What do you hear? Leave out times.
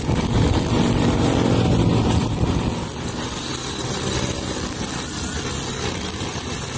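Small brush cutter engine running steadily as its nylon line cuts grass, mixed with cars and motorcycles passing close by, which swell louder now and then.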